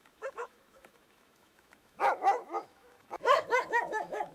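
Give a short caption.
Sheep bleating.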